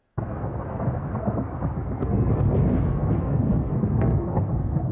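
Thunderstorm: rolling thunder over steady rain, starting abruptly about half a second in, with a few sharp crackles through the middle.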